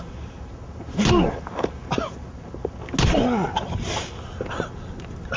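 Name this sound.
punches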